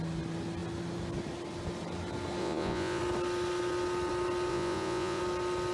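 25 hp Mercury outboard motor running steadily at speed under load, pushing the boat through the water, its pitch climbing slightly partway through. It pulls with full power, which the owner takes as the power loss fixed.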